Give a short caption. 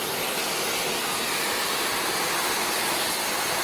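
Handheld gas torch burning with a steady rushing hiss, its flame played into a frying pan to heat the pan. The hiss starts and stops abruptly.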